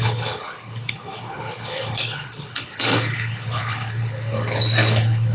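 A few sharp clicks of a steel knife against a steel tin and the wooden tabletop, as the knife loosening a steamed dhokla's edges is set down, over a steady low hum.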